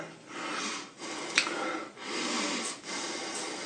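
A man breathing faintly, four soft breaths about a second apart, with a short click about one and a half seconds in.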